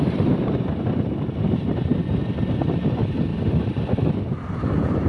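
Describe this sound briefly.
Motorcycle riding along a road: wind buffeting the microphone over the engine and road noise.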